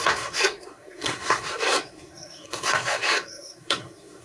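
Kitchen knife cutting soft tomatoes on a plastic cutting board: three short rasping strokes, then a sharp tap of the blade on the board about three and a half seconds in.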